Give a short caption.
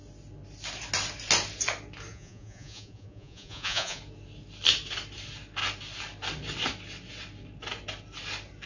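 Pen scratching lines onto a paper blouse pattern along a steel ruler, with paper rustling and the ruler being shifted: a string of short, irregular scratching strokes.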